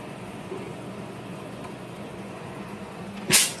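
A steady low hum, with a brief loud hiss about three and a half seconds in.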